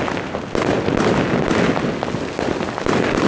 Taikos g., Ringaudai, Lithuania - Fireworks on the new years eve 2021
Short recording of fireworks going off around a street corner during new year's eve celebration of 2021. Recorded with ZOOM H5.
Kauno rajono savivaldybė, Kauno apskritis, Lietuva, 1 January 2021